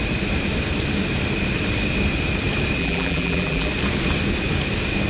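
Steady rush of water from a dam and the fast-flowing river outlet below it, with a thin steady high tone over it and a few faint ticks.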